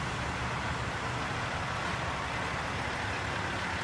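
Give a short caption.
Diesel semi-trucks idling at the pumps, a steady low engine rumble.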